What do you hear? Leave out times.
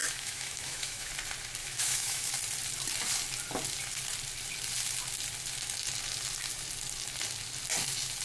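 Tempered rice frying in a metal kadai as a spatula stirs and tosses it.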